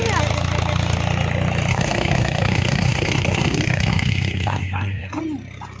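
A steady low engine drone with a hiss over it, dropping away about five seconds in, with a few short calls from voices near the end.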